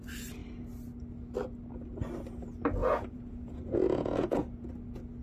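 Hands handling small plastic craft pieces and paper on a wooden tabletop: scattered rubs, taps and clicks, the loudest a sharp click about four seconds in, over a faint steady hum.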